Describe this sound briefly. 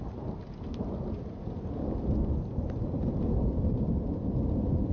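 A long roll of thunder from a thunderstorm.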